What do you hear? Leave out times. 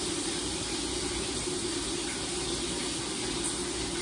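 Shower running steadily behind a glass shower door, a constant spray of water.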